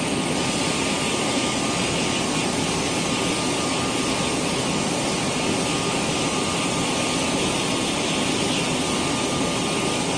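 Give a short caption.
Saab Gripen E fighter's GE F414G turbofan running steadily on the ground during an engine check: a loud, even jet rush with a steady high whine.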